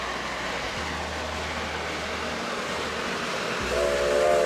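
Steam locomotives hissing loudly as they vent steam from their cylinder cocks. About four seconds in, a steam whistle starts, a steady chord of several notes held on.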